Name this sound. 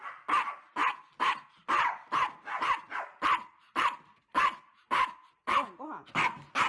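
dog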